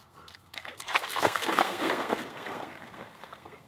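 A dog splashing into shallow lake water: a burst of splashing starts about half a second in, is loudest for a second or so, and then dies down as the dog swims off.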